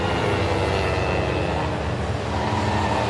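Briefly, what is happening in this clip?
Citroen 2CV race cars' small air-cooled flat-twin engines running on the circuit, a steady drone with faint higher tones drifting in and out and no sharp pass-by.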